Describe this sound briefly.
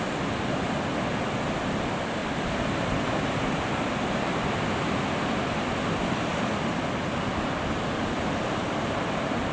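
Sea surf breaking and washing up a sandy beach: a steady, unbroken wash of waves.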